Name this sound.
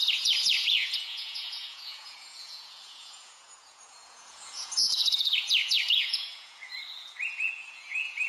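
bird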